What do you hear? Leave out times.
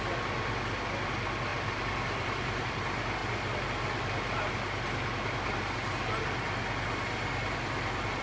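A fire engine's engine running steadily at the scene: a constant low hum under an even rush of noise, with a faint steady whine.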